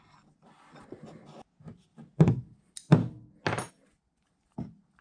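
Hands rubbing over a steel drill press spindle and quill assembly, then about five sharp metallic clunks and clinks as the assembly is shifted and tipped. The spindle is a loose fit in its new bearings, which turn out to be the wrong ones.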